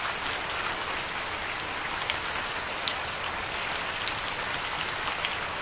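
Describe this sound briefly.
Rain falling: a steady hiss of rain with many sharp, scattered drop ticks.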